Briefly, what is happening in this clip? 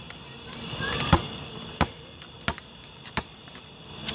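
A basketball bouncing: about eight sharp, irregularly spaced thuds, over a faint steady high hum.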